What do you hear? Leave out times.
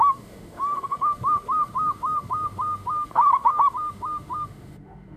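Zebra dove (perkutut) cooing in quick, rolling runs of staccato notes.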